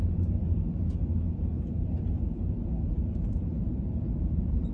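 Jet airliner cabin noise as the plane taxis on the ground: a steady low rumble of the engines heard from inside the cabin.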